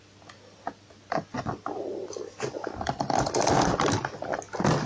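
A cardboard toy box and its packaging being handled: scattered clicks, rustles and crinkles after about a second of quiet, busiest in the second half.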